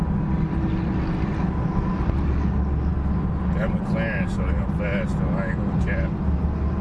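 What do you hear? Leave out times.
Supercharged 6.2-litre V8 of a widebody Dodge Charger Hellcat heard from inside the cabin at highway speed, with loud road noise.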